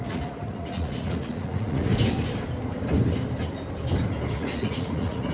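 Ride noise inside a moving vehicle: a steady low rumble of road and engine, with light rattles and clicks over it.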